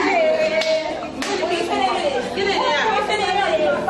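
Several people's voices at once, talking over one another.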